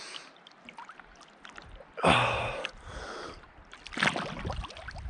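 A person splashing in cold water while dunking to the shoulders for a swim, with sharp gasping breaths. Two louder bursts of splash and gasp come, one a little before halfway and one about three-quarters through.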